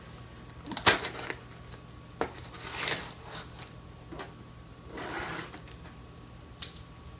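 Scissors slitting the packing tape on a small cardboard shipping box, with short scraping slides of the blade near the middle and again about five seconds in. Sharp clicks and knocks from handling the box and scissors, the loudest about a second in.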